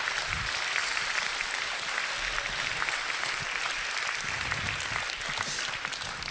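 Audience applauding, many people clapping, dying away near the end.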